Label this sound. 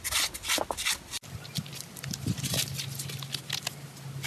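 brush scrubbing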